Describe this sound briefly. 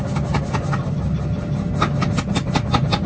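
Mechanical power hammer pounding a red-hot steel pickaxe blank in a fast, even stream of blows.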